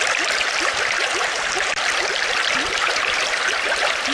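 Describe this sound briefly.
Underwater water ambience: a steady wash of moving water with many small bubbles.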